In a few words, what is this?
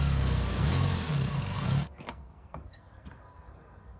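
electric drill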